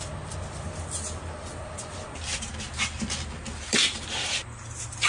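Blue painter's tape being laid down by hand: faint rubbing as strips are smoothed flat, then two short rips of tape pulled off the roll, one about four seconds in and a louder one just before the end, over a low steady hum.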